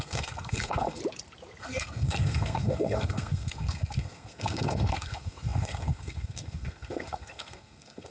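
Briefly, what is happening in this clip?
Water lapping and sloshing against the hull of a small wooden fishing boat, in uneven swells, with a few light knocks.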